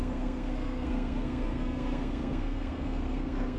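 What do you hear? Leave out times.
Side-load garbage truck's engine running with a steady hum while the automated arm reaches out to a trash cart.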